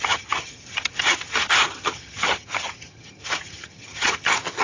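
Felt-tip marker scratching across paper in a rapid series of short strokes, as a Chinese character is written stroke by stroke.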